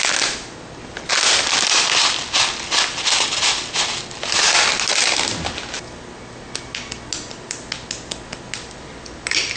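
Crisp tenkasu (tempura bits) shaken onto a bowl of udon in three rustling bursts, then a quick string of light clicks as shichimi pepper is shaken on, and a knock near the end.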